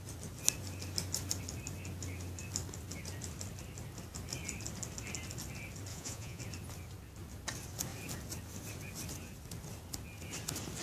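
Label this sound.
puppy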